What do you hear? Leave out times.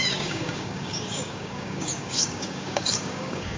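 Infant macaque giving a string of short, high-pitched squeals, about a dozen spaced irregularly.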